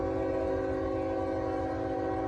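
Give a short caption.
Multi-tone air horn of a GE ES44AC diesel locomotive sounding the grade-crossing signal: long, long, short, long, the last blast the longest, over the steady low rumble of the approaching train.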